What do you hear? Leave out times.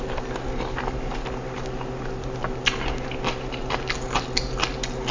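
Close-miked chewing of instant noodles.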